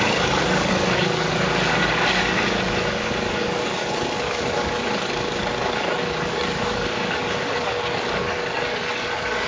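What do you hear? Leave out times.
Air ambulance helicopter flying after a night take-off: a steady rotor and engine noise with a steady whine.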